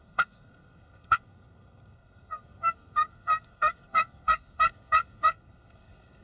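Turkey hen yelps: two single yelps, then a run of about ten evenly spaced yelps at about three a second that builds in loudness over the first few.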